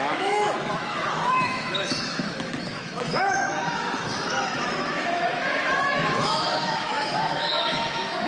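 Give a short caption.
Overlapping voices of spectators and players calling out in a gymnasium, with a basketball bouncing on the hardwood court a few times.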